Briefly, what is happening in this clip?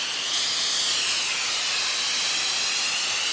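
TECHNIKOR wet abrasive blaster's nozzle blasting paint off steel with compressed air, water and grit: a loud, steady high hiss whose tone wavers up and down.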